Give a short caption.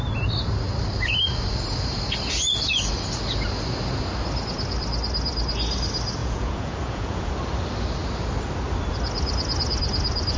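Birds chirping against a steady low background of outdoor ambience.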